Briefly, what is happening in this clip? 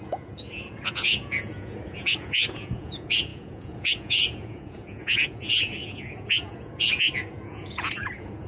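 Red-vented bulbuls calling.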